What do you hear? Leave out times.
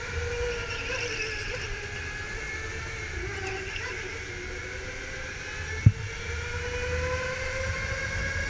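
Go-kart motor whining as it drives, its pitch rising and falling over and over with the speed through the corners, with three sharp knocks along the way.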